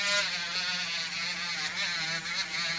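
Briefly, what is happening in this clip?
Dremel rotary tool running with a felt buffing wheel, polishing a carved wooden hairpin; its whine wavers up and down in pitch as the wheel is pressed against the wood, over a steady motor hum.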